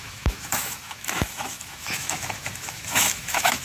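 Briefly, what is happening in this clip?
Handling of a snake trap made of wire mesh wrapped in a woven plastic feed sack: the sack rustles and crinkles and the mesh clicks and scrapes under the hands.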